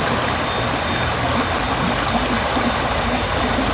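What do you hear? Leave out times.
Steady rush of a small river's flowing water.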